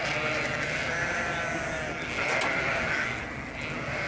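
A flock of Dohne ewes bleating, many calls overlapping. A single sharp click a little past halfway is the loudest moment.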